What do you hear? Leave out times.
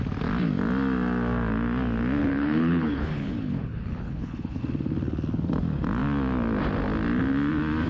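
Motocross bike engine revving as the rider rides the practice track, its pitch climbing and dropping again and again through the gears. Heard close from the rider's helmet.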